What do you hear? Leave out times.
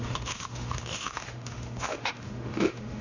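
Biting into and chewing crispy battered Korean fried chicken, with the coating crunching in many quick, irregular crackles.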